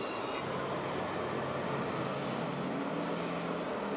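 Radio-controlled model truck running: a steady noisy rumble with a low hum that shifts up and down in pitch from about a second in, and a high whine that stops within the first second.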